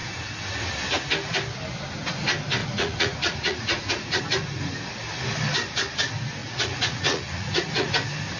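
Steady hiss of a gas welding torch flame held on a steel exhaust pipe seam, with runs of quick sharp taps, about five a second, coming and going over it.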